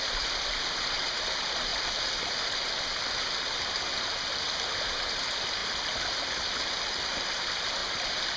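A small woodland creek running, a steady rushing sound with no distinct events in it, fading in at the start and out at the end.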